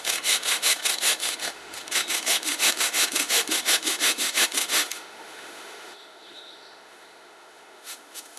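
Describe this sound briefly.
Wooden frame saw cutting through a birch blank in quick, even back-and-forth strokes.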